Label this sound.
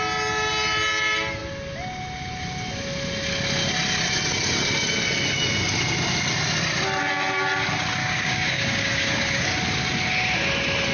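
level crossing alarm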